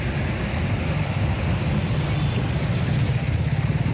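Traffic in heavy rain on a flooded street: motorbike and auto-rickshaw engines running over a steady loud wash of noise, with a low rumble underneath.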